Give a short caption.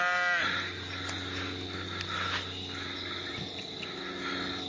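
Sheep bleating.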